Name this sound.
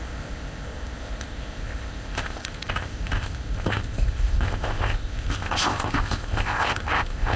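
footsteps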